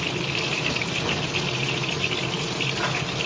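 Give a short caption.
Sliced sweet potatoes deep-frying in hot oil in a wok, a steady sizzle and bubbling, with a few light clicks of a metal spatula turning them.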